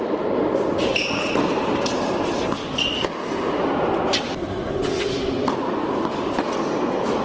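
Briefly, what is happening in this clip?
Tennis rally on an indoor court: sharp racket strikes and ball bounces at irregular intervals, echoing in the large hall.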